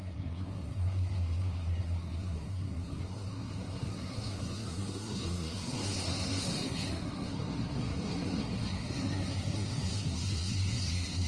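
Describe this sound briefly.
BNSF double-stack intermodal freight train passing close by on curved track.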